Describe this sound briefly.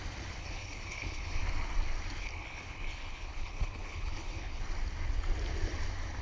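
Inflatable kayak being paddled down a river riffle.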